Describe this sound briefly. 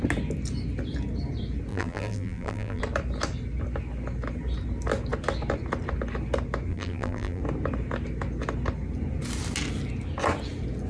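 Small metal clicks and clinks as a skate tool works the axle nut on a quad roller skate, taking a wheel off.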